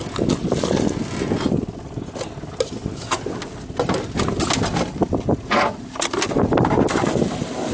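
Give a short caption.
A metal folding grapnel anchor being rinsed over the side of a small boat: water splashing and sloshing, with irregular sharp knocks and clatters of the anchor against the boat.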